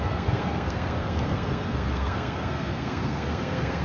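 Steady rainy city-street ambience: a hiss of rain with traffic running on wet pavement.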